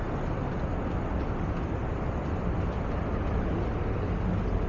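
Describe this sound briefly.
Downtown street ambience: a steady rumble of city traffic.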